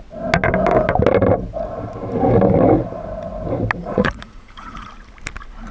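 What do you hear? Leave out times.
Sound heard underwater in a stony river.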